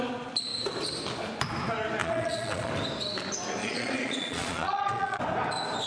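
A basketball being dribbled on a gym floor, with players' voices and shouts echoing around the hall.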